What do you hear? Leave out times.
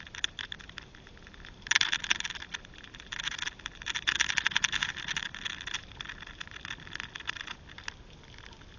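Underwater crackling and clicking heard through a submerged camera, coming in bursts.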